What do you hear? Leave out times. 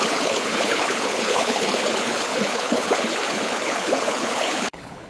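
Small stream's running water.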